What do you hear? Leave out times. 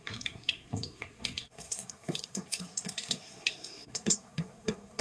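Hot oil sizzling and crackling with many small sharp pops as a qeema-stuffed dough round (katlama) fries in a pan.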